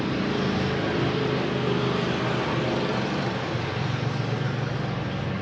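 A steady low hum under a constant broad hiss, machine-like background noise with no clear bird calls.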